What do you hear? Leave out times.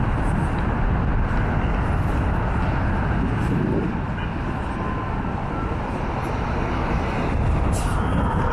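City street ambience: a steady wash of traffic noise from passing vehicles.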